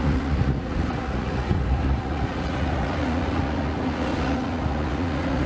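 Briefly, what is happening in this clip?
Demolition excavator running, its engine and hydraulics giving a steady droning hum, while the grab works in brick rubble with occasional sharp knocks and crunches of masonry.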